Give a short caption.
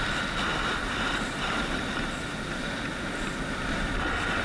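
Skiing down a groomed piste.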